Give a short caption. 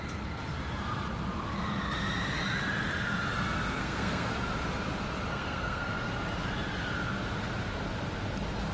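Jeep-shaped car of a kiddie track ride running along its track with a steady low rumble.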